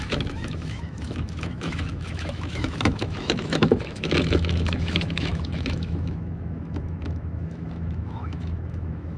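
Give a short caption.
Water splashing and sloshing beside a kayak as a hooked fish is fought alongside and scooped into a landing net, in several bursts with a few sharp knocks. A steady low hum runs underneath.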